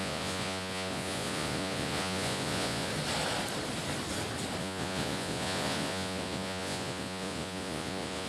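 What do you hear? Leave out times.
Freight train of covered hopper cars rolling past: a steady rumble and roar of steel wheels on the rails, mixed with wind on the microphone.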